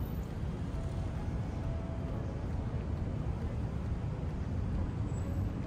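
Steady traffic rumble from a busy multi-lane city road.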